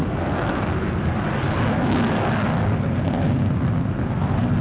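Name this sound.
jet engine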